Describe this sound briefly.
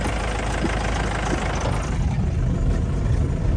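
Mahindra Thar's engine running at low speed while driving on a dirt track, heard from the driver's seat.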